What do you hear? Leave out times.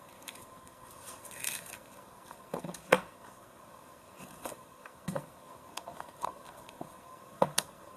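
Small metal coaxial antenna connectors handled and screwed together on a wooden bench: scattered clicks, taps and brief scrapes, a handful spread through, over a faint steady hum.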